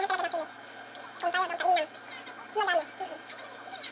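Muffled, wordless vocal sounds from a woman with her mouth full while eating, in three short wavering bursts.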